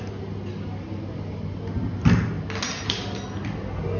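A small metal hook-and-eye latch on a wooden door being unhooked: metallic clicks and rattles, with a single heavier knock against the door about two seconds in, over a steady low hum.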